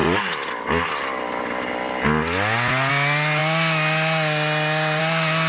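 Poulan Pro two-stroke chainsaw engine given a few quick throttle blips, then revved up about two seconds in and held steady at full throttle.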